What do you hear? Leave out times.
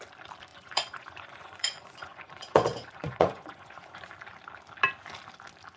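A pot of vegetable broth bubbling on the stove while it is stirred with a ladle and a wooden spoon, with several knocks and clinks of the utensils against the metal pot.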